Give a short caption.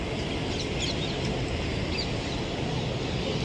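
Small birds chirping with short, scattered calls, some falling in pitch, over a steady hiss of outdoor background noise.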